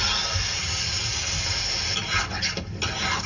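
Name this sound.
griddle cooking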